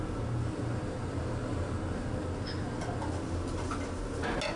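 Steady low hum of room ventilation, then a quick run of tableware clinks near the end.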